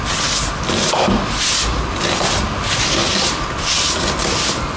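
Kitchen knife chopping onion on a wooden cutting board: irregular knocks of the blade on the board, the sharpest about a second in.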